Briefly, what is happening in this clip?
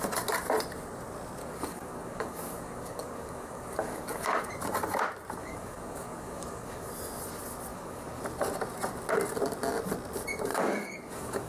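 Scattered light knocks, taps and scrapes of white PVC pipe being pushed through holes in a plywood board and a plastic bucket lid being handled on a wooden workbench, about a dozen separate knocks.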